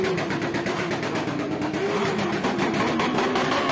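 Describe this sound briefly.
Motorcycle engines running loud at high revs, the pitch wavering up and down as the throttle is worked.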